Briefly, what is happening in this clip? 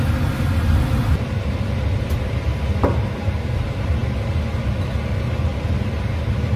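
Steady low kitchen hum, with a few light clicks and taps of utensils on cookware.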